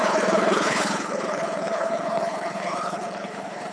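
A motor engine running steadily with an even pulsing beat. It peaks about half a second in, then slowly fades, as if moving away.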